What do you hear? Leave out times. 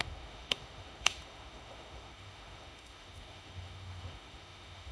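River water running with a steady low rush.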